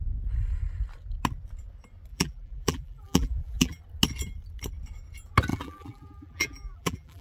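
Pieces of broken concrete block and stone knocking and clinking together as they are handled, in a steady string of sharp clicks about two a second.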